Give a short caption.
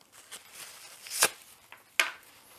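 Paper towel rustling, crumpling and tearing in short bursts while old oil is wiped off the small parts of a rotary-vane compressor.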